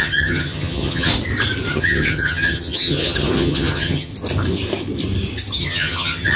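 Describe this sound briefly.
Close-up eating sounds: fingers squishing and mixing soft rice on a metal plate, with wet chewing and lip smacks in many small clicks.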